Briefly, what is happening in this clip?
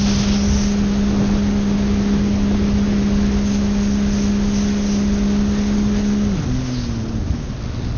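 Personal watercraft engine under way.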